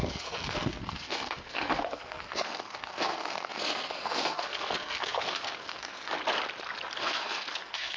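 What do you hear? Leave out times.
A dog splashing as it wades through a shallow, pebbly creek, over the trickle of running water.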